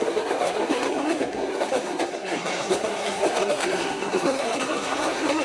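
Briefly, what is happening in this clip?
Passenger train running, heard from inside the carriage: a continuous rumble of wheels on the rails.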